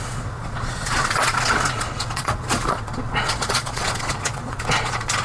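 Clear plastic bags holding 3D-printed model parts crinkling and rustling as they are picked up and moved, with a few sharp clicks. The handling starts about half a second in and comes in short, irregular bursts.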